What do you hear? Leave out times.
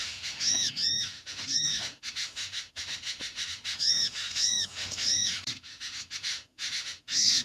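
Mixed recording of small songbirds calling, made as a lure for garden birds: dense phrases of quick, high, arched chirps repeating over and over.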